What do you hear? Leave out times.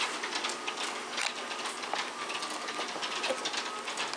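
Electric model train running on its track: a steady low motor hum under a quick, continuous patter of small wheel clicks.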